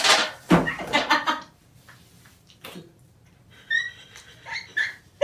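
Laughter, with one sharp smack about half a second in as a cream pie in a foil tin is pressed into a face; after a brief hush, a few short, high squeaks near the end.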